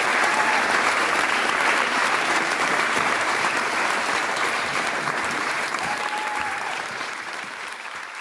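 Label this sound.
audience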